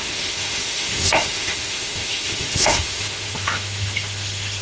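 Kitchen knife cutting rounds of sweet potato on a plastic cutting board: a few sharp knife strikes, the loudest about one and three seconds in, over the steady sizzle of deep-frying oil.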